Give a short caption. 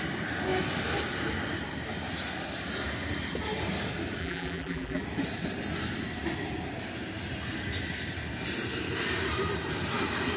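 Freight train of covered hopper cars rolling past close by: a steady rumble of steel wheels on the rails, with the repeated clicks and clatter of wheels passing over rail joints.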